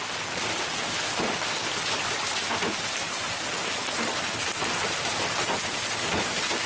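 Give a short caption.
Heavy hail coming down steadily, pelting the pavement and parked cars with a dense, unbroken patter of small hits.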